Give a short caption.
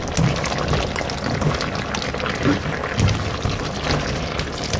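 Beef and green bean red curry sizzling and bubbling in a hot wok while a spatula stirs it. Irregular scrapes and clacks of the spatula against the pan.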